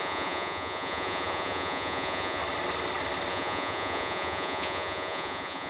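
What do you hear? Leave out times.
Sankyo Dualux 1000 8 mm film projector running steadily, its motor and film transport giving an even mechanical whir.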